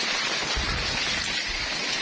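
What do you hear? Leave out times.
Maize leaves rustling and swishing as a person pushes through a dense corn patch, brushing against the plants close to the microphone.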